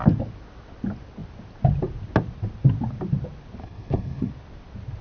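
Irregular light knocks and small water splashes around a small fishing boat, water slapping against the hull.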